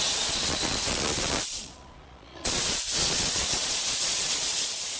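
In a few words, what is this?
background noise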